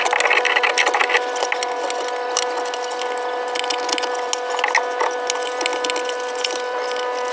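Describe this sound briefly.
A wood chisel paring the edge of a plywood shelf piece by hand: irregular light scratches and small taps.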